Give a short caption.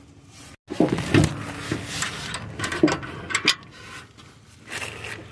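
Irregular scraping, rubbing and light clinks of metal bumper parts and bolts being handled as a bolt is fitted through a mounting bracket.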